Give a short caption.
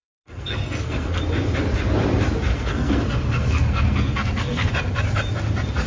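Heavily pregnant yellow Labrador retriever panting with her mouth open, in quick, even breaths.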